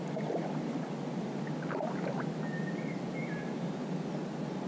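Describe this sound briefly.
Water gurgling and trickling steadily around a kayak on a river.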